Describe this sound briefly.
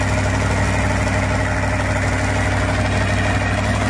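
Turbo-diesel Ford Super Duty pickup engine running at a loud, steady idle.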